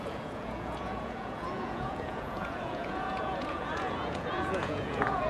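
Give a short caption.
Spectators talking and calling out around the track, with many voices overlapping.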